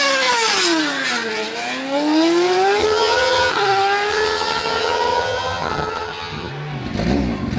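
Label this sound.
race car engine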